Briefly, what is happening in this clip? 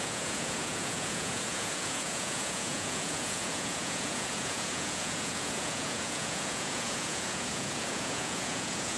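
High floodwater pouring through the open sluices of a dam and churning white below it: a loud, steady rush of water.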